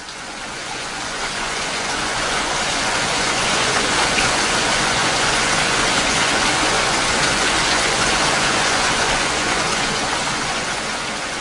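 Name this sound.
rain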